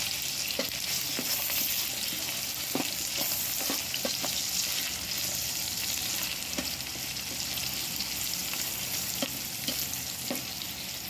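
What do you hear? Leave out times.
Pork pieces sizzling in oil with onion and garlic in an aluminium pot, the sizzle slowly dying down. A plastic ladle stirs the pork.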